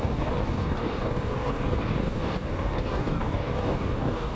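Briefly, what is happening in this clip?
Yamaha XTZ 250 Ténéré's single-cylinder engine running steadily while riding, with wind rushing over the microphone.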